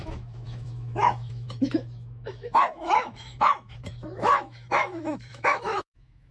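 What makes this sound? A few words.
dog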